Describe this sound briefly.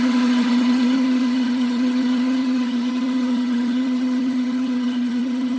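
High-powered countertop blender running a long hot-soup blend of grits and water.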